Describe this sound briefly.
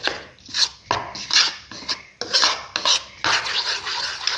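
A spoon stirring and beating thick chickpea-flour batter in a bowl to work out the lumps, with quick, irregular taps and scrapes against the bowl.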